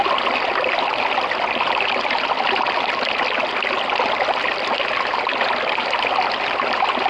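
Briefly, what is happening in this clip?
Shallow stream running over stones, a steady babble of water that does not let up.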